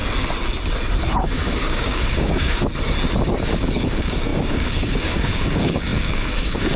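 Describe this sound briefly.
Wind rushing over a body- or helmet-mounted action camera's microphone as a mountain bike descends a dirt trail at speed, with the tyres rolling on dry dirt and the bike knocking and rattling over bumps.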